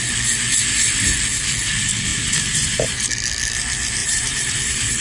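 Flex shaft rotary tool spinning a 1-inch sanding disc on a foam Velcro pad against a silver piece at a slow setting: a steady, gritty hiss of abrasive on metal.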